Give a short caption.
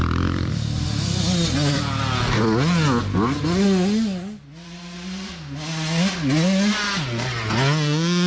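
Youth dirt bike engines revving up and down as bikes pass one after another.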